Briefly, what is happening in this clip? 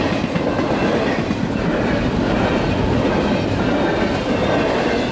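Double-stack intermodal well cars loaded with shipping containers rolling steadily past on the rails. Their wheels make a continuous rumble with a stream of clicks.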